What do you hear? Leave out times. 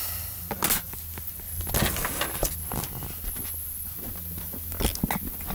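Clear plastic sheeting crinkling as it is pushed aside, with several sharp knocks.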